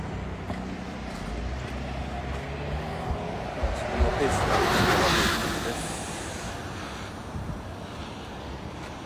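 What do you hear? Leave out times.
Road traffic.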